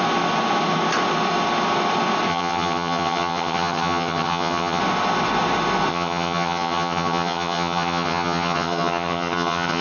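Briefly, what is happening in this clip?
Carlin gas conversion burner starting up: its blower fan running steadily with a faint whine.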